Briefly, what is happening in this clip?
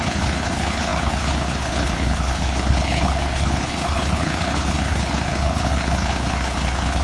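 A crane's engine running steadily at an unchanging speed, a constant low drone.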